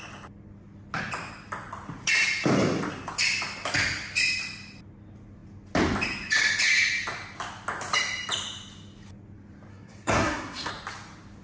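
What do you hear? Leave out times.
Table tennis ball clicking back and forth off the rackets and the table in quick rallies of several strokes each, with short pauses between points.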